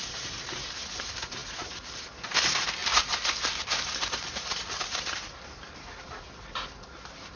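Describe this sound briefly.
Paper towel rubbing metal polish onto the steel Morse taper shank of a drill chuck, a dry scratchy rubbing.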